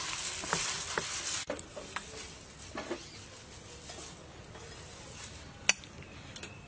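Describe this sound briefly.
Wire whisk beating flour into a wet batter in a bowl: a steady, fast wet swishing with quick strokes.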